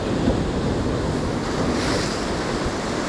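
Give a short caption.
Ocean surf washing through a tide pool, with wind on the microphone.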